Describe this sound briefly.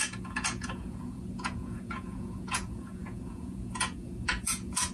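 Ratchet wrench clicking in irregular single clicks as it slowly backs out the lower-unit bolts of an outboard motor, over a faint steady hum.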